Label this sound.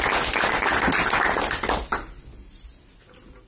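applause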